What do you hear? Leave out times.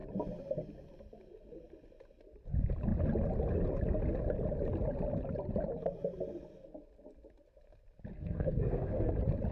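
Scuba diver breathing through a regulator underwater.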